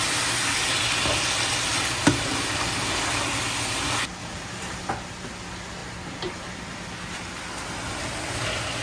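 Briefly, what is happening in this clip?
Diced chicken breast frying in hot oil with chopped onion and garlic: a steady sizzle, stirred with a wooden spatula that knocks against the pan a few times.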